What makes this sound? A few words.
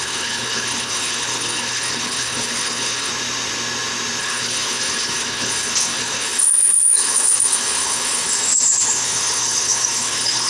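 lathe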